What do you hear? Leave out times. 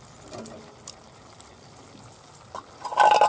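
A wooden spoon stirring greens in a metal cooking pot.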